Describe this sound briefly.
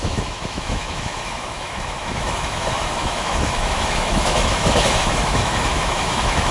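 Indian Railways express train running along the track, heard from on board: wheels rumbling and clattering over the rails.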